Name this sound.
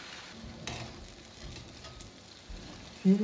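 frying pan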